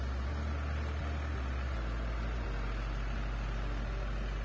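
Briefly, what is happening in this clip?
40 hp diesel tractor engine running steadily under load as it pulls a rotavator through a flooded paddy field, puddling the mud.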